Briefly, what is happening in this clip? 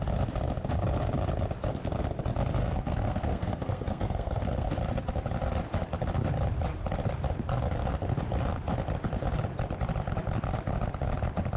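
Firecrackers bursting in a dense, unbroken barrage, sharp bangs and crackling piling on one another without a pause. This is the ground-level fireworks of a Kerala temple-festival vedikkettu.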